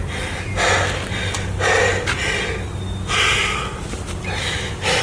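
A man breathing hard and deep, about one breath a second, winded just after finishing a hard workout of thrusters and pull-ups.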